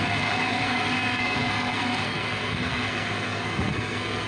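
A tow rig's engine and winch run steadily with a constant hum and whine, pulling an old fire engine on a chain up a tilted trailer deck. The sound eases a little about two seconds in.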